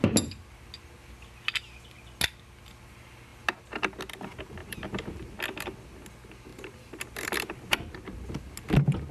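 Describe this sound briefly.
Ratchet wrench clicking in short, irregular runs, with metal clinks, as a spark plug socket works the spark plug loose in a portable generator's small engine.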